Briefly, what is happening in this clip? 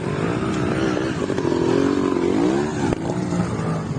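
Trial motorcycle engines running and revving as riders tackle a steep wooded section.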